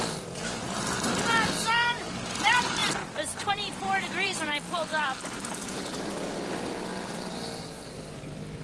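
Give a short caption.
Small-engine snowblower running steadily.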